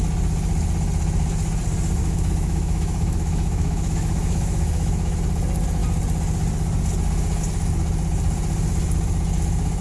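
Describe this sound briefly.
Fishing boat's engine running steadily while the boat cruises, a constant low hum with an even hiss over it.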